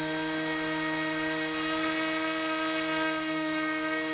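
HobbyKing Swampdawg RC airboat's electric motor and propeller running at a steady throttle, heard up close from on board: a strong, even drone that holds one pitch.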